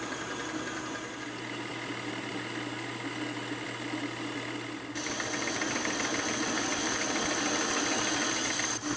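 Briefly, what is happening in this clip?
Metal lathe running steadily as it turns a pulley, the tool taking a slight angled cut to crown the pulley's face.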